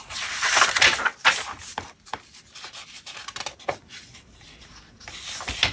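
Paper pages of a handmade junk journal being turned by hand: a dry rustle and slide of paper ending in a sharp flick about a second in, then quiet handling, and another page turn with a flick near the end.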